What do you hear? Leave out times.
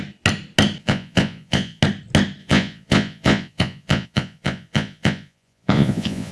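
A mallet striking a stitching chisel to punch stitching holes through leather wallet panels.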